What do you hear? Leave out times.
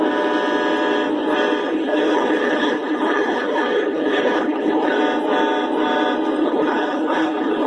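Lionel O scale freight train rolling steadily over three-rail track, a continuous rumble of the tank cars' wheels.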